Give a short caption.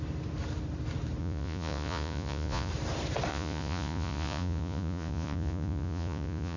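Neoprene wetsuit being handled and rubbed on a work table, over a steady low hum, with two short sharp clicks.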